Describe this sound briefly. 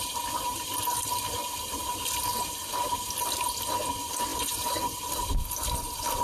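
Water spraying and splashing inside a Whirlpool dishwasher in its wash cycle, heard from inside the tub as the spray arms throw water against the racks and walls.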